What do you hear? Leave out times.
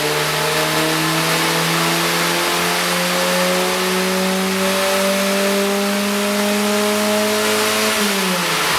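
Volkswagen Golf Mk1 1.3-litre 8-valve carburettor engine, fitted with a 268 camshaft, a Powerflow branch manifold and a 50 mm stainless two-box exhaust, running at the tailpipe. It idles.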